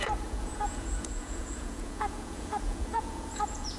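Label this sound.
shotgun, dog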